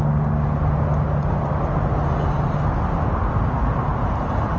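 Steady rushing and rumbling of wind on the microphone at an open shoreline, with a low steady hum over roughly the first three seconds.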